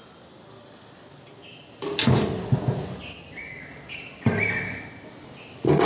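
Three loud, sudden thumps about two seconds apart, each fading away, with short high chirps between them.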